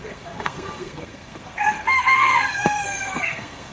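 A rooster crowing once: a single call of nearly two seconds, starting about two seconds in, with a stepped opening and a held, slightly falling end. A few faint knocks are heard around it.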